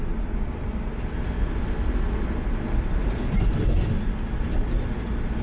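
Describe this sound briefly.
Car being driven: steady low rumble of the engine and tyres on the road, with a few brief knocks along the way.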